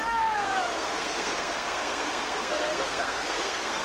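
Water rushing over rocks in a small cascade, a steady hiss. Near the start a voice calls out once with a falling pitch, and there is a brief vocal sound about three seconds in.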